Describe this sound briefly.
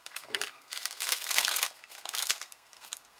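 Foil booster-pack wrapper of Topps Star Wars Force Attax trading cards crinkling and rustling in gloved hands as the cards are pulled out, in irregular bursts.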